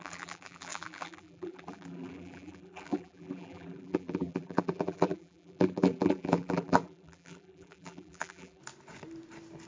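Slime mixed with artificial snow (cut plastic flakes) being squeezed, pressed and poked by hand, giving a crackle of many small clicks and pops, densest in two bursts past the middle.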